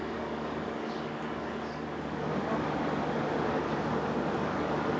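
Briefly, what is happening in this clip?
Diesel engines of a JR Kyushu KiHa 66/67 series railcar idling.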